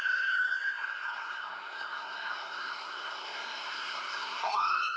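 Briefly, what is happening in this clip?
Fire department emergency siren wailing.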